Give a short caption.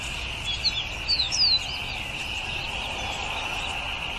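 Outdoor ambience: small birds chirping in many brief, high notes scattered throughout, over a steady hiss and a low rumble.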